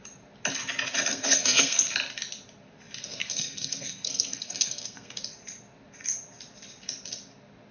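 Dry dog kibble being scooped from a clear plastic storage bin: a clattering rush of pellets about half a second in, a second one a little later, then scattered clicks of single pieces dropping back into the bin.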